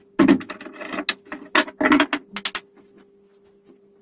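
Knocks and clatter of wooden pieces and a sharpening-stone holder being picked up and set down on a wooden workbench, in several quick groups that stop about three seconds in. A faint steady hum lies underneath.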